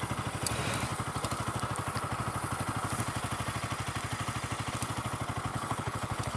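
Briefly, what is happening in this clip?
Motorcycle engine idling with a steady, fast, even beat.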